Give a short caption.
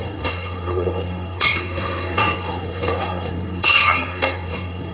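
Long metal ladle stirring a thick meat curry in a large aluminium pot, scraping and clanking against the pot's sides at irregular intervals. A steady low hum runs underneath.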